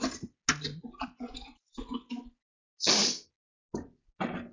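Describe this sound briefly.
Wet concrete being stirred by hand with a stick in a bucket: irregular scraping and squelching strokes with short gaps between them.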